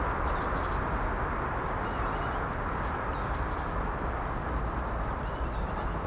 erkrath, neandertal, birkenhain
mittags im birkenhain, abseits des weges, plötzlich die vorbeifahrt der enfernten sbahnlinie
soundmap nrw:
social ambiences/ listen to the people - in & outdoor nearfield recordings